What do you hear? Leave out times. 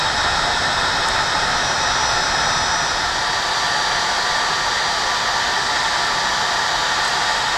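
Handheld electric heat gun running steadily, an even rushing hiss of blown hot air with a faint steady whine.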